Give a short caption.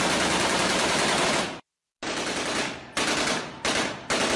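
Assault rifle fired into the air on full automatic.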